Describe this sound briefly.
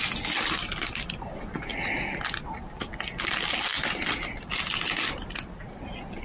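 Foil wrapper of a Match Attax trading-card pack being torn open and crinkled in the hands. It comes in two spells of crackling with a short lull between.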